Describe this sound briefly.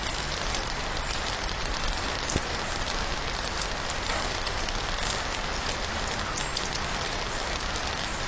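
Steady rain falling: an even hiss with the patter of separate drops.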